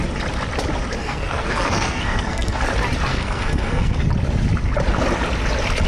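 Water sloshing and lightly splashing in an above-ground swimming pool as a child swims past, a steady quiet wash with scattered small splashes.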